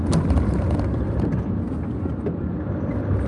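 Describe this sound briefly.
Road and engine noise inside a car driving through city traffic.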